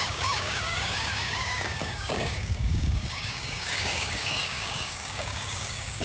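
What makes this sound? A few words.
RC car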